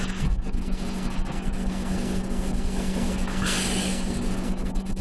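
Steady rumbling background noise with a constant low hum. A soft thump comes about half a second in, and a brief breathy hiss about three and a half seconds in.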